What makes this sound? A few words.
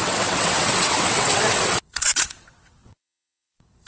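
waterfall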